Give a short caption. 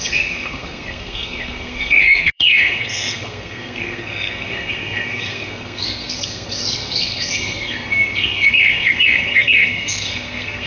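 Small birds chirping and twittering in repeated bursts over faint background noise.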